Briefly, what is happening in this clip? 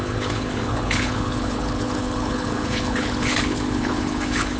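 Air stones bubbling and splashing at the surface of fish tanks, with a few scattered drips and ticks. Under it runs a steady hum.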